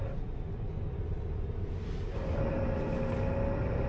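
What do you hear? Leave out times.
Inside a moving Mercedes-Benz city bus: the drivetrain runs with a steady low hum and a whine.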